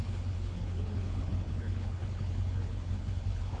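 Steady low rumble of a car driving, engine and tyre noise heard from inside the moving vehicle.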